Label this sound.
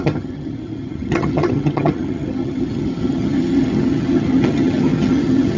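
ratchet wrench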